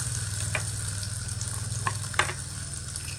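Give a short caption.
Food sizzling faintly in a steel wok on a portable gas stove, with a few light clicks of a ladle against the pan and bowl.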